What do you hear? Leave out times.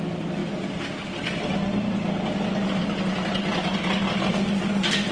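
Old Chevrolet C10 pickup's carbureted engine running just after a cold start on choke.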